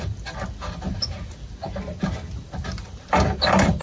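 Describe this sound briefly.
Hand socket ratchet and socket on a rusted bumper bolt: scattered, irregular metal clicks and taps as a socket is tried for size.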